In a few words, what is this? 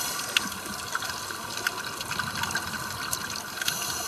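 scuba bubbles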